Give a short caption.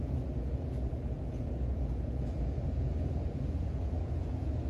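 REM light-metro train heard from inside the passenger car while it runs: a steady low rumble of wheels and motors on the track, unchanging throughout.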